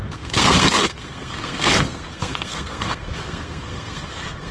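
Nylon down fabric swishing and rustling as down booties are pulled onto the feet. There is a loud swish of about half a second near the start, a shorter one about two seconds in, then softer rustles.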